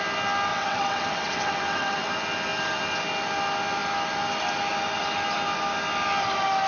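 Mobile crane's engine and hydraulics running steadily while it holds and lowers a suspended load: a constant mechanical drone with several steady whining tones.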